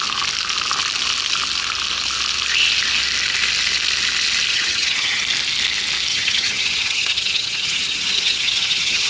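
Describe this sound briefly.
Hot cooking grease sizzling in a small skillet on a camp stove: a steady frying hiss with fine crackling throughout.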